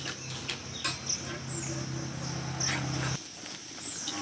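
Metal spatula scraping and tapping on an iron tawa as egg is folded over bread slices. A steady low hum runs under it and stops suddenly about three seconds in.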